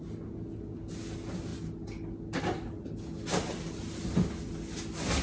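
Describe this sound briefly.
A few scattered knocks and clunks of someone moving things about in a kitchen, fetching an ingredient from a counter or cupboard, over a faint steady hum.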